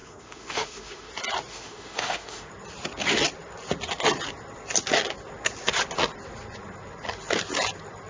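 A wooden ladle stirring and scraping dry corn grits in a stainless steel pot during roasting. It makes irregular rustling, scraping strokes about every half second to a second, which stop near the end.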